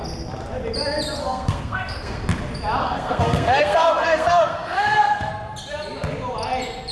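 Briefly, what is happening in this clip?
A basketball being dribbled and bouncing on a hardwood gym floor during play, with players calling out indistinctly, echoing in a large sports hall.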